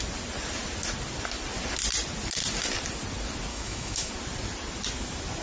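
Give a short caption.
Scattered small, sharp clicks and snips of hands working with doll-craft materials and tools.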